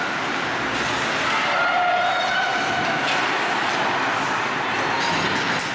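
Ice hockey rink ambience: a steady rumbling wash of arena noise, with faint distant shouts from players and spectators.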